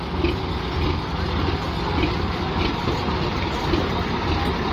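Tractor diesel engines running steadily at a low, even pace.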